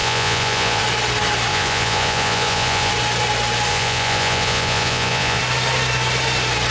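Old four-wheel-drive jeep's engine running steadily, heard from inside the cab, with tyre and body noise as it drives along a rough, wet riverbed.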